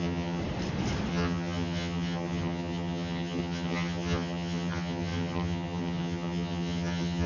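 Empty container flat wagons of a freight train rolling past, a steady clatter of steel wheels on the rails with repeated clicks.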